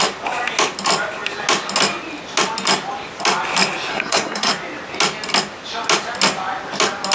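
Wooden-geared pendulum wall clock ticking: the wooden pallets of its anchor escapement striking the teeth of the wooden escape wheel. About two sharp ticks a second, falling in uneven pairs, a tick and tock close together and then a longer gap.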